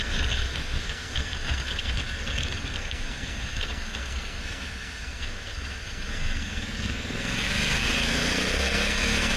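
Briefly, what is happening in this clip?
Honda Africa Twin CRF1100L's parallel-twin engine running on the road.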